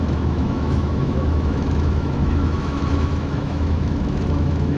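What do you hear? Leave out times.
KiHa 52 diesel railcar pulling away from a station, heard from inside the passenger cabin.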